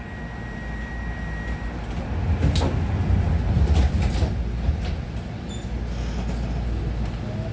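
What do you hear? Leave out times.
Light rail car heard from inside as it pulls out of a station and speeds up: a low rumble that grows steadily louder.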